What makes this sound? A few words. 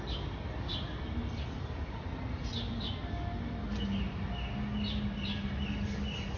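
bird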